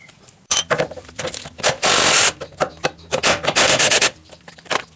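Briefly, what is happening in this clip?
A power ratchet or wrench runs steadily to back out a rack-and-pinion mounting bolt.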